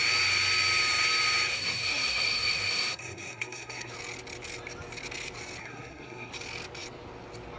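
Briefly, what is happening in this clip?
Electric power sander with a high whine, a carved wooden cup pressed against its sanding pad.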